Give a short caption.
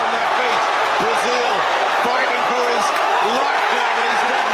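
Large arena crowd cheering and shouting without a break, many voices at once, in celebration of a heavyweight knockout.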